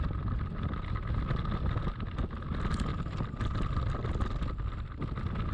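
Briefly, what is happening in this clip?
Scott Spark 930 mountain bike rolling over a grassy field track and rough dirt trail. Its tyres rumble, with scattered sharp ticks from jolts, wind buffets the microphone, and a steady high-pitched hum runs underneath.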